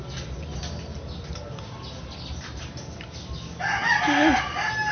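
A rooster crowing once, a loud call about four seconds in lasting a second and a half, over a steady low background hum.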